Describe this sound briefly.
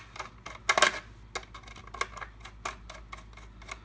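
Irregular clicks and taps of metal and plastic as a Western Electric 500 telephone is closed up, its metal base plate seated on the housing and the screws worked by hand.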